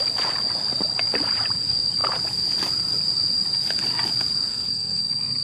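An insect's continuous high-pitched drone held on one steady pitch, with scattered light rustles in the first half.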